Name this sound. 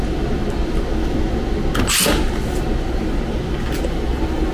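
cordless drill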